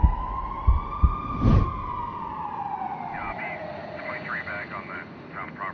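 Siren wailing slowly, its pitch rising for about a second and a half and then falling away over the next few seconds. A few sharp thuds come in the first two seconds, and indistinct voices are heard in the second half.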